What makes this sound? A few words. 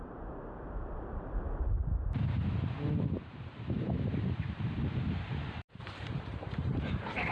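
air rifle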